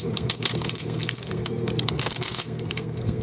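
A new smartphone and its plastic wrapping being handled: rapid crinkles and small clicks over a steady low background hum.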